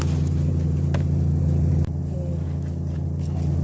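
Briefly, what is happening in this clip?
A steady low hum, with a few sharp clicks of chopsticks against bowls and dishes.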